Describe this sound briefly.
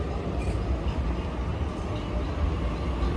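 Double-deck electric commuter train passing overhead on an elevated steel railway viaduct, a steady low rumble.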